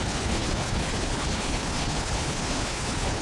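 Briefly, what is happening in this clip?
Waterfall and whitewater cascade pouring over rock ledges at high flow: a loud, steady rush of water that does not change.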